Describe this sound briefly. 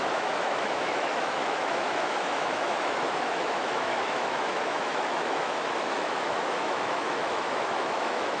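Shallow stream rushing and splashing over boulders: a steady, even rush of water.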